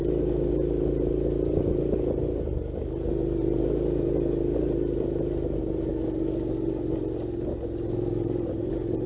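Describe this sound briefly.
Honda NC700's 670 cc parallel-twin engine running at steady low revs, the pitch wavering slightly as the motorcycle picks its way along a rough, rocky dirt track.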